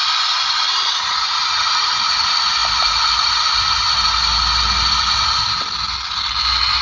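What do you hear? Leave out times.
FH 40 T Geiger counter clicking so fast over pitchblende uranium ore that the clicks merge into a continuous rushing buzz, the sign of a very high count rate.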